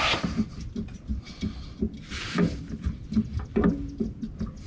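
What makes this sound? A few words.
hand tools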